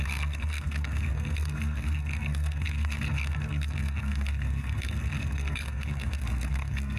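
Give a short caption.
Polaris snowmobile running steadily while being ridden along a trail, its engine heard close up from a camera mounted on the front of the sled. The level stays even throughout, with no changes in speed.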